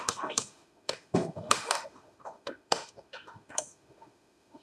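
Plastic laptop parts being handled: a clatter of plastic knocks at the start, then a few separate sharp clicks and taps.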